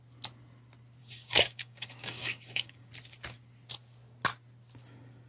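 Hands handling plastic coin packaging: scattered short clicks and crinkles, with the loudest click a little under one and a half seconds in and a cluster of crinkly sounds just after.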